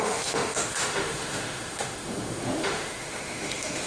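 Light clicks and taps of a small metal measuring tool being set against a pine board, several in the first second, then a faint pencil scratch about three seconds in as the mark is drawn.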